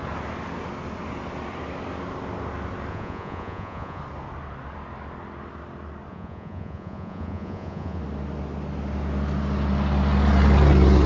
南興村, Dawu Township - Traffic and the waves
Sound of the waves, In the side of the road, Traffic Sound, The weather is very hot
Zoom H2n MS +XY
Taitung County, Taiwan, 5 September 2014, 16:09